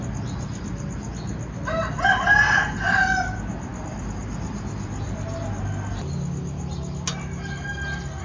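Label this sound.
rooster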